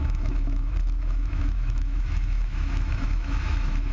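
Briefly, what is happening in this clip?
Rushing air buffeting the microphone of a camera mounted on a hang glider's wing in flight: a loud, steady, deep rumble of wind noise.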